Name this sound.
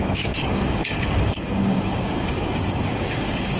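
clicks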